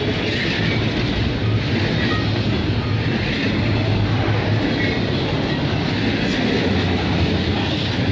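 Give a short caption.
CN intermodal freight train's double-stack container well cars rolling past.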